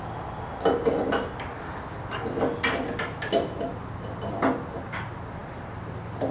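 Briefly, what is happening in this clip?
Metal tools being handled at a bench vise: clinks, clicks and rattles as steel clamps and locking pliers are taken off and fitted onto a stacked steel billet.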